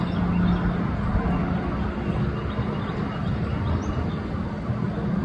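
A steady low mechanical hum with a constant drone, unchanging throughout.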